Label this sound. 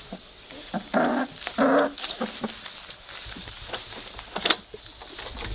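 puppy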